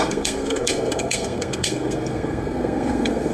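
A hand-held lighter clicked about four times in quick succession to light an outdoor gas stove burner, each click sharp and short, over a faint steady hum.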